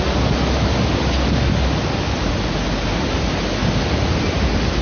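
Sea waves breaking and washing up on a sandy beach, the sea fairly calm: a steady rushing noise, heaviest in a low rumble.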